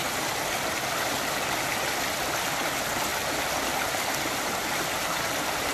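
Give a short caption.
Shallow rocky stream flowing over cobbles and small drops between stones, a steady, even rush of water.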